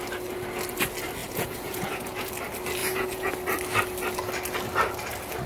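Gray wolf panting, with soft scuffs as it rolls on the dirt.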